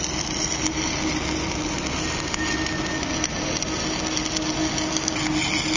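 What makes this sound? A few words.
welding arc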